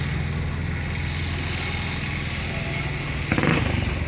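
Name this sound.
backhoe loader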